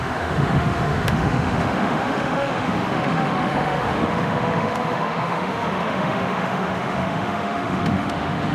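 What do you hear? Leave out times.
Paramotor engine and propeller running at a low throttle with a wavering pitch.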